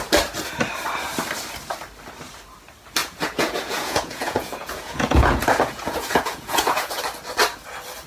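Hands opening a cardboard shipping box: irregular rustling, scraping and crackling of packaging, with a dull thump about five seconds in.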